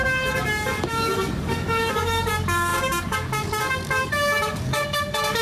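Tour bus's Basuri 'telolet' multi-tone air horn playing a quick tune of short notes that keep changing pitch, several horn tones sounding together.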